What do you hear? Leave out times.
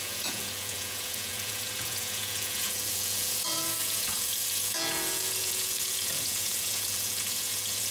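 Sliced onions sizzling as they fry in hot oil in a stainless steel pot, with a few knocks from stirring.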